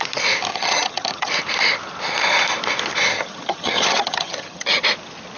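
Acted crying: short breathy sobs and sniffles, with small clicks scattered through.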